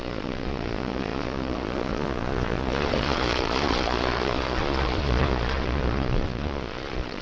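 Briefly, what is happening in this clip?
Wind buffeting the microphone in a steady low rumble over the wash of sea waves.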